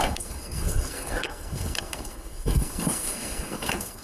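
Footsteps on loose rock rubble in a tunnel: irregular crunches and clicks of stones shifting underfoot, about half a dozen spread unevenly.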